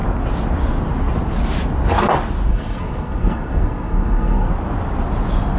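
A single short, sharp knock about two seconds in, over a steady low background rumble.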